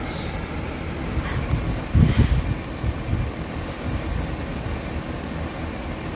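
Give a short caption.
EG4 solar mini-split heat pump's outdoor unit running faintly just after its inverter compressor has started, a low hum with a few steady tones, its fan turning.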